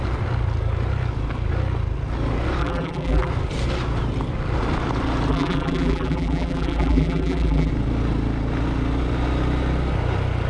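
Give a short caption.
Honda Trail 125's single-cylinder four-stroke engine running steadily under way.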